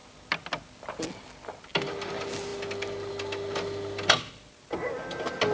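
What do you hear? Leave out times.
Photocopier making a reduced copy: scattered clicks.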